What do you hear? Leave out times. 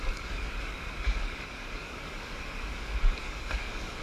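Small surf washing in shallow sea water, with wind rumbling on the microphone in irregular gusts and occasional splashes from a small sea bass being brought in by hand.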